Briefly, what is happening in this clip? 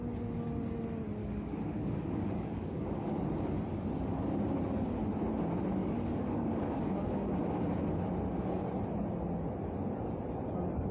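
City street traffic.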